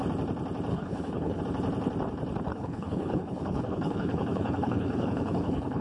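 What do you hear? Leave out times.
Motorboat engine running steadily, with a fast, even throb.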